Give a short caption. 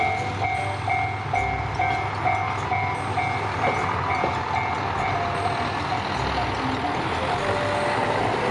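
Diesel sightseeing train running past.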